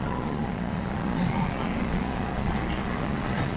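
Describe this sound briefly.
Komatsu PC78US mini excavator's diesel engine running steadily.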